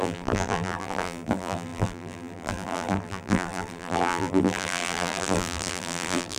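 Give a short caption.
A cardboard shipping box being opened and unpacked by hand: packing tape tearing and cardboard crinkling and rustling, with scattered knocks and clicks as the boxes are handled.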